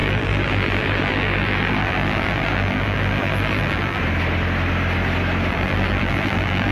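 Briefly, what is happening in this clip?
Mini harvester driven by a 27 hp Force tractor's diesel engine, running steadily under load as it works through the crop, the engine drone mixed with the harvester's machinery noise.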